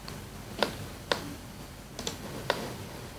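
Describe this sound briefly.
Computer mouse clicking: about nine short, sharp clicks at irregular spacing, some in quick pairs, over faint room hiss.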